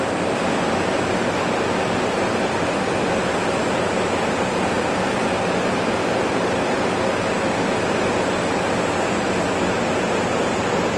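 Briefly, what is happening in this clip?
Diesel engines and roof radiator fans of a six-car KiHa 181 series diesel express idling steadily.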